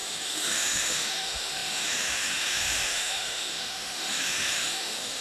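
LG CordZero cordless stick vacuum running on its lowest power level, its bristle carpet head pushed back and forth over a rug: a steady airy hiss that swells and eases every couple of seconds.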